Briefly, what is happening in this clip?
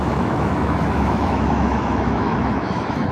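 City street traffic noise.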